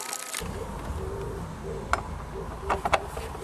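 A few light clicks as the battery's securing bracket is handled and fitted into place, over a low steady rumble that starts and stops abruptly.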